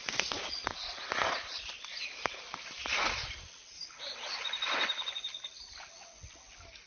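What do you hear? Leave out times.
Shallow pond water splashing and sloshing in irregular bursts as a person wades through it and drags a hand fishing net.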